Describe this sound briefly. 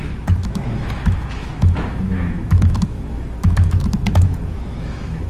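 Typing on a computer keyboard.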